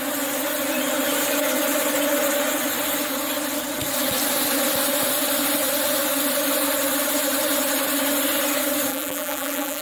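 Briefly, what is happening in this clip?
A swarm of honeybees buzzing steadily at close range around a mesh swarm-catching bag.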